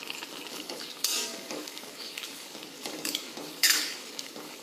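Steel ladle stirring sprouted-pulse usal in a metal kadhai over a steady sizzle of the simmering curry, scraping loudly against the pan twice, about a second in and near the end.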